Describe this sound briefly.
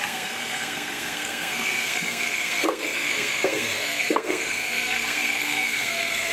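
A motor-driven machine running steadily, its hum wavering slowly in pitch, with two sharp knocks.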